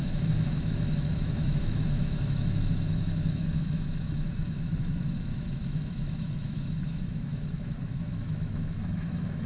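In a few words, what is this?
car engine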